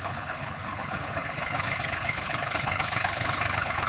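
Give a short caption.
Swaraj farm tractors' diesel engines running steadily under load while working a tilled field.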